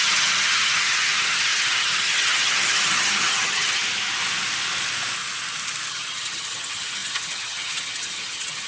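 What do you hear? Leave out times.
N-gauge model train running on sectional track: a steady rattling hiss of small wheels on the rails over a low hum.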